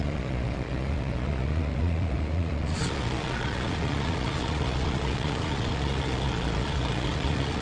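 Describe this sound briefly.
Tractor-trailer's diesel engine running steadily with a low hum as the rig manoeuvres to back its refrigerated trailer into a loading dock.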